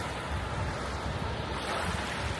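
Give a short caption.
Small waves washing in over sand and reef in shallow water at the shoreline.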